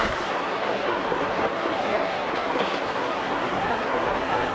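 Shallow surf washing in steadily around a wading angler's legs, with a few faint splashes.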